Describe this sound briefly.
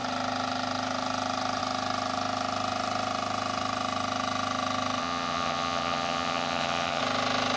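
Wilesco D24 model steam engine running and driving its dynamo: a steady mechanical running sound with several held tones that grows gradually louder.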